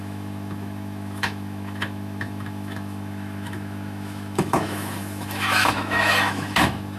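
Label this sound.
handling noise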